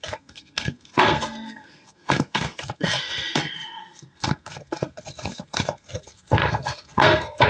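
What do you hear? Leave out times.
A deck of tarot cards shuffled by hand: a long run of quick, irregular slaps and taps of the cards.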